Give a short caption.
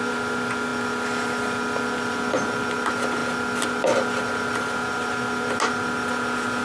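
Fingers pressing the rubber soft keys of an HP 54600A oscilloscope: several short sharp clicks.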